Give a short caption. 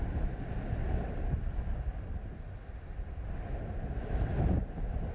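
Wind noise from airflow buffeting the microphone of a camera on a paraglider pilot in flight: a steady, loud, low rush.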